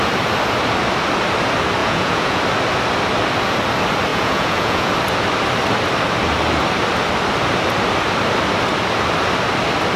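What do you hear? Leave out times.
A steady, unbroken rushing noise that holds the same level throughout.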